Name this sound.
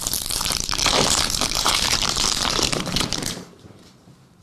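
card pack wrapper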